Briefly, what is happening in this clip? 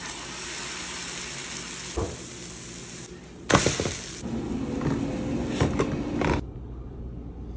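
Cooking sounds at a frying pan: stretches of sizzling with a few sharp clinks and knocks of utensils against the pan. A low steady hum runs underneath.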